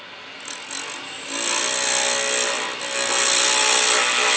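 Record Power Regent 220 wood lathe spinning up, then a carbide rougher cutting a segmented pen blank of stabilized wood with aluminium layers: a loud, steady hiss over the motor's whine from about one and a half seconds in, easing briefly about three seconds in.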